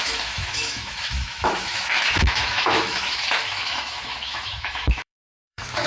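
Sliced onions and garlic sizzling in hot oil in an aluminium kadai, with a steel ladle scraping and knocking against the pan several times as they are stirred. The sound drops out completely for about half a second near the end.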